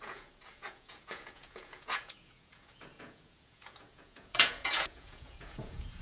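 Steel roof trim being worked by hand with a hand tool: scattered light clicks and metallic scrapes, with a louder burst of clattering about four and a half seconds in, as the end tab of the trim is bent to hook around the fascia.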